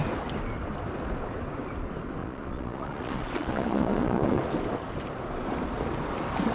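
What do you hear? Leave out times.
Mediterranean sea waves washing against a rocky shore, with wind on the microphone.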